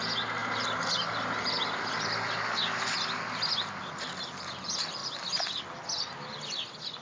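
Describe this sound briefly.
Many small birds chirping at once: a dense chorus of quick, high, overlapping chirps.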